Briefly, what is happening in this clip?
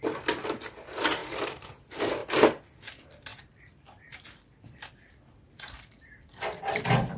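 Kitchen knife cutting into pineapple and the tough rind tearing away from the fruit, in two spells of rasping strokes.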